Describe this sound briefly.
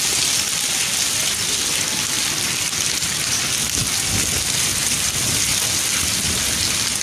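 Rain and sleet pellets falling steadily on a concrete floor: a dense, even hiss with no letup.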